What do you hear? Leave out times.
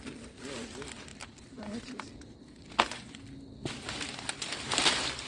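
Dry fallen leaves, twigs and bark rustling and crackling in irregular bursts as someone moves and climbs through brush onto a fallen tree trunk.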